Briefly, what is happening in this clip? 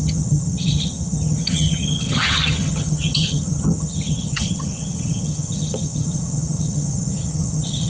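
Steady high-pitched chorus of insects, with scattered light clicks and knocks.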